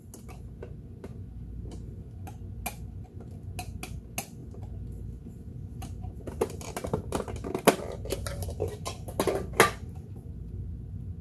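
Irregular small clicks and taps as fingers handle a Janome Memory Craft 8000's bobbin cover plate and needle plate. The clicks come thicker in the second half.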